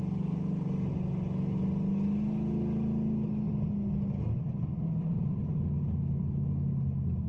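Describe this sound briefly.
A Dodge Dakota's swapped-in 5.3 L LM7 V8 running as the truck pulls away, heard from inside the cab.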